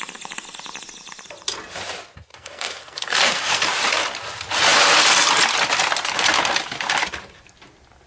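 Dense crackling, crinkling noise made of many tiny clicks, faint at first, loud from about two and a half seconds in, and cutting off abruptly near the end.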